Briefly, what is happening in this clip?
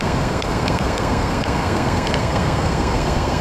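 Steady rain falling, a constant hiss broken by scattered sharp ticks of single drops.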